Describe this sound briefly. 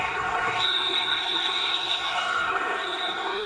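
Many car horns honking at once in celebration, long held blasts overlapping.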